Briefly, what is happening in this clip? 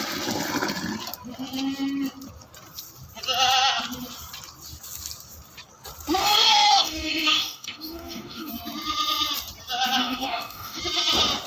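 Goats bleating, about eight wavering bleats from several animals one after another.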